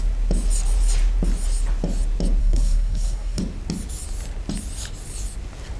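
A pen writing on an interactive whiteboard: a run of short, light scratching strokes and taps that thin out near the end.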